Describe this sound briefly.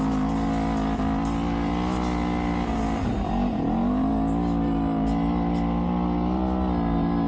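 Sport quad bike engine running at high, steady revs under way.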